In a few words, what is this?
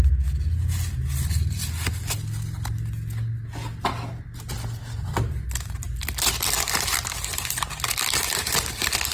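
card pack wrapper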